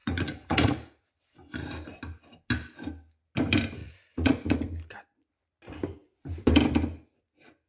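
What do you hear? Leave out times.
A metal spoon scraping and knocking in a frying pan of peas, in a run of short clatters with pauses between, and a glass lid set on the pan.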